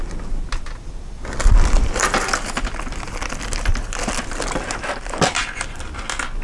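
Costume jewelry being handled and sorted: crinkling with many small clicks and taps of metal and beaded earrings, and a low thump about one and a half seconds in.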